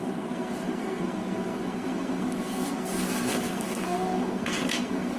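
Steady room hum, with brief rustling noises about two and a half seconds in and two sharper rustles about four and a half seconds in.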